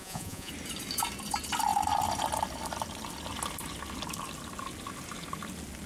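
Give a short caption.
Tea poured from a cast-iron teapot into an insulated stainless-steel camping mug.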